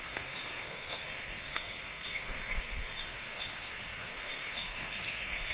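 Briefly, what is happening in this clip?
Insects buzzing steadily at a high pitch, several layered tones at once, with faint short chirps repeating through them.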